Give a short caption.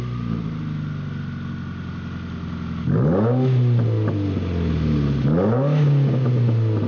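Subaru VA WRX's turbocharged 2.0-litre flat-four breathing through an AWE Track Edition 3-inch stainless straight-through cat-back exhaust.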